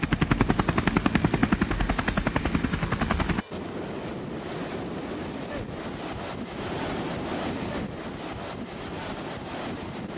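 Loud, rapid, evenly spaced mechanical pulsing, like a rotor, for about four seconds, cut off abruptly. After the cut comes a steady rush of wind on the microphone and breaking surf.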